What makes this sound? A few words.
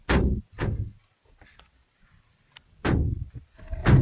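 wood knocks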